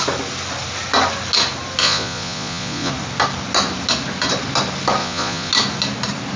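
Metal spatula scraping and knocking irregularly against a wok as minced pork with onion and chili is stir-fried, with the food sizzling underneath. About a dozen sharp clinks spread unevenly through the stirring.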